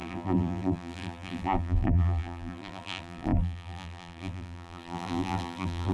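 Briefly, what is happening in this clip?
Rapids rushing steadily around a canoe being poled upstream.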